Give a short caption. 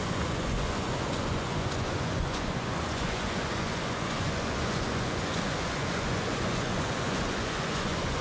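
Sea surf washing steadily onto a rocky shore, with wind gusting over the microphone.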